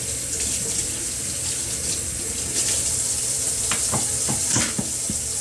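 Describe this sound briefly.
Kitchen tap running steadily into a sink while a soap dispenser is rinsed out under it, with a few short knocks against the sink.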